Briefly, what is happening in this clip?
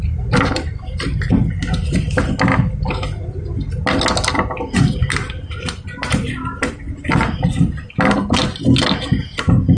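Chunky plastic toy building bricks clicking and knocking as they are handled, pressed together and set down, in irregular sharp clicks with pauses between.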